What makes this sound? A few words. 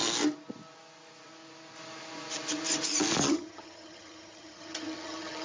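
drill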